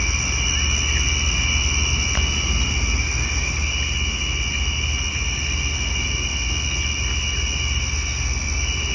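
Crickets chirping steadily in a night chorus over a low hum, with one short click about two seconds in.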